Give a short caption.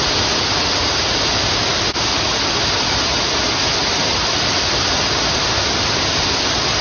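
A wide curtain waterfall, many streams pouring over a cliff into a plunge pool, making a steady, even rush of falling water.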